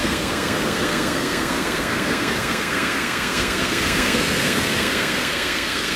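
Ocean surf: waves washing in a steady rush that swells up at the start, with a few faint short high calls over it.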